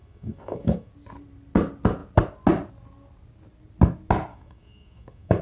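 Hard plastic toys clicking and knocking as they are handled: scattered sharp clicks, with a quick run of four about one and a half seconds in and another cluster of four near the end.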